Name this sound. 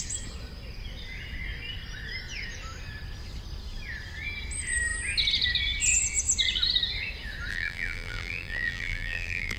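songbird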